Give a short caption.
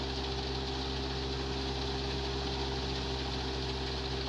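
New Holland Ghazi tractor's diesel engine running steadily under heavy load as it drives a wheat thresher through a belt, together with the thresher's whirring drum and fan.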